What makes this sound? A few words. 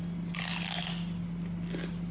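eating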